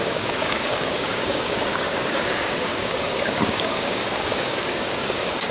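Small woodland stream running steadily over a shallow bed, a constant even wash of water.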